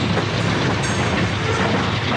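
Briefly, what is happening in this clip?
Freight cars of a unit coal train rolling past at speed, a steady rumble with irregular clicks and clacks of the wheels over the rail joints.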